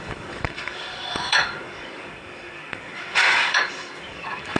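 A few sharp clinks and knocks of kitchen utensils, the loudest about one and a half seconds in, over a faint steady hiss of garlic slices and dried red chillies frying in oil.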